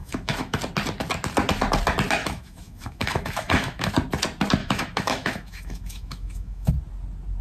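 Oracle Belline cards being shuffled and handled: quick runs of light clicks and taps, with a short pause about two seconds in, thinning out near the end.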